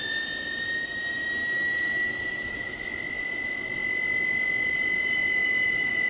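CNC lathe machining a 4140 steel head stud with its door open: a loud, steady high-pitched squeal that rises slightly in pitch and cuts off near the end, over the low running noise of the machine.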